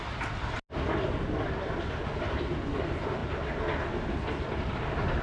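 Water-cooled stationary engine at a gold mining site running steadily. The sound cuts out for a split second about half a second in, then carries on.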